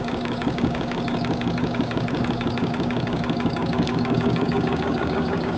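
Electric four-frame centrifugal honey extractor spinning: a steady motor hum with a fast, even ticking.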